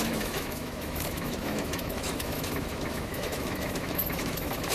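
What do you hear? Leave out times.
Off-road rally vehicle's engine heard on board, driven hard, its note climbing and dropping again and again as it accelerates and changes gear. Frequent knocks and rattles come from the vehicle jolting over a rough grass track.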